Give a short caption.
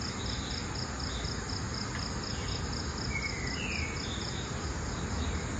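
Dawn insect chorus.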